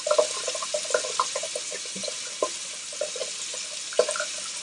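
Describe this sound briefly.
Greaves wedge straight razor, its edge set on a 1.5K stone, scraping through lathered whiskers in short, crackling strokes.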